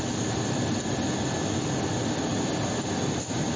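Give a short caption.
Holztek HT-6SD-2H six-sided CNC drilling machine running: a steady, loud machine noise with a high whine, its drill spindles and dust extraction going while it works a panel.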